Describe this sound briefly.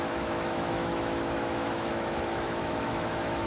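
Electric pedestal fan running: a steady whir with a hum of several held tones underneath.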